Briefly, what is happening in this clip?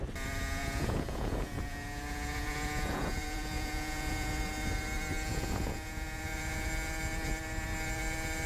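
Generic Trigger SM 50's 50cc two-stroke engine through an aftermarket Turbokit exhaust, pulling hard under way: the pitch climbs and drops back at each gear change.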